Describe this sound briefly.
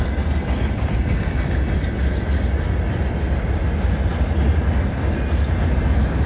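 Freight train wagons rolling past, their wheels clattering over the rail joints over a steady low rumble.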